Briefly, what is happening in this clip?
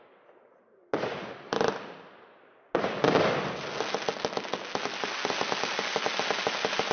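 30 mm compound firework cake (NICO Bling Bling, 146 shots) firing: a few separate loud bangs with fading tails.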